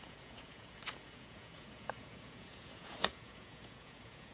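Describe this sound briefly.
Adhesive dust-absorber sticker pressed onto and pulled off a GoPro lens cover, again and again: short, sharp sticky ticks at irregular intervals, about five clear ones with a couple of fainter ones between.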